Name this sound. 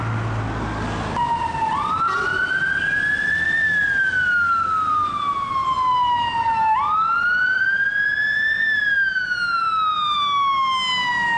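siren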